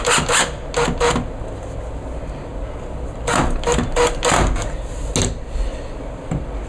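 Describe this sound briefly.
Panasonic cordless drill driving a screw.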